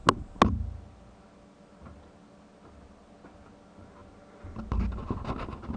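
Two sharp knocks close together as the camera is handled, then low room tone with a faint steady hum. Near the end there is a burst of low rumbling movement noise with small clicks.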